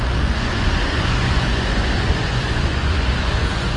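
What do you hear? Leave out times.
Steady rushing wind on the camera microphone over a low traffic rumble.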